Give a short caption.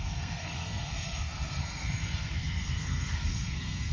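Gulfstream G280 taxiing on its two Honeywell AS907 turbofans at low power: a steady jet whine and rush over a heavy low rumble, swelling and easing a little as the jet rolls past.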